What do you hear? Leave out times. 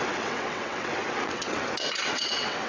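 Propane torch flame hissing steadily.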